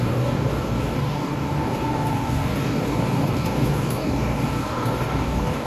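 Steady low hum of supermarket refrigerated display cases and air handling, with a faint thin tone that comes and goes.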